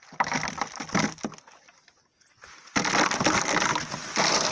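Dry cottonseed cake flakes pouring from a plastic bucket into a rubber feed trough: a continuous rushing rattle that starts about two and a half seconds in, after a few short knocks and rustles.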